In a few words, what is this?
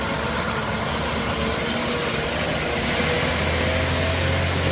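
truck engine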